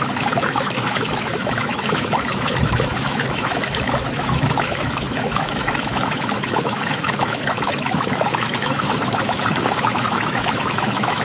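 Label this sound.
running water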